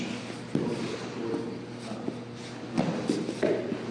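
Two grapplers in gis moving on a mat: cloth rustling and bodies shifting, with three short sharp thumps, the loudest a little after three and a half seconds in.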